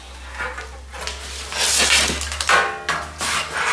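A large stiff paper template and a cardboard template rustling and scraping as they are carried and laid down on a workbench, with the loudest handling noise about two seconds in and more near the end. A low steady hum runs underneath for the first three seconds.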